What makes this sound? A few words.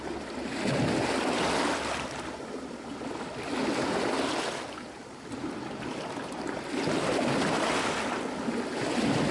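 sea waves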